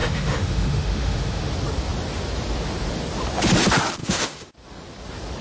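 A bear cub's short falling cry near the start over a steady rushing background, then a loud harsh growl about three and a half seconds in that cuts off suddenly.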